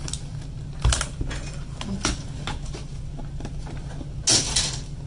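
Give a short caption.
Scattered small clicks and taps as a Dell Chromebook 11-3180's keyboard and ribbon cable are pried and pulled loose with a pointed tool.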